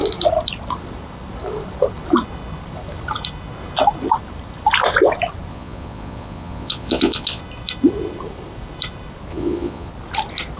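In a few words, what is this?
fishing reel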